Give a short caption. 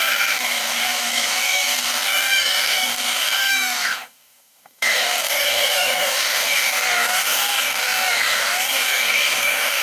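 Motorized BMW R90S boxer engine plastic model running, its small electric motor whirring as it drives the plastic crank, pistons and gears, the pitch wavering slightly.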